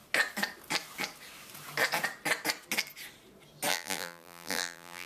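A baby standing in a pack and play makes about a dozen short, sharp, breathy bursts, cough-like huffs or knocks, in quick uneven clusters.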